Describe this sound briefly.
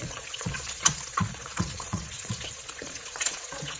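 Eggs frying in hot oil in a pan: a steady sizzling hiss with many sharp crackles and pops of spattering fat.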